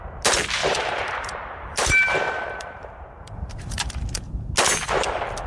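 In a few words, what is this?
rifle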